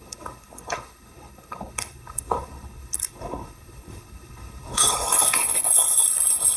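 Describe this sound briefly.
Close-up chewing and mouth smacking on a crunchy food.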